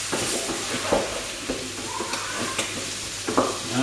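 Vegetables frying and sizzling in a hot pan at maximum heat, with scattered short knocks and scrapes from the pan and a utensil as the vegetables are stirred.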